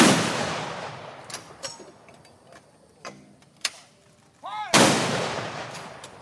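Two towed howitzers firing salute rounds, about five seconds apart: each a sharp blast followed by a long echo that fades over about two seconds.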